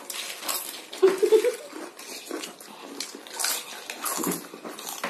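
Lay's potato chips being crunched and chewed by several people at once, in quick irregular crisp crunches. A short voiced murmur comes from one of the eaters about a second in.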